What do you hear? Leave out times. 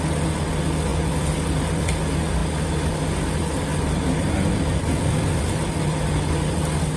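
A steady low mechanical drone, like a motor running, holding even throughout.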